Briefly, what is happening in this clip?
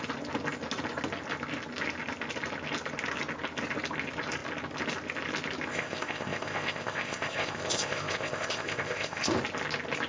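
Sukiyaki broth simmering in a pot, with meat and vegetables boiling until soft; it makes a steady, dense crackle of fine bubbling. Utensils click against the pot a few times.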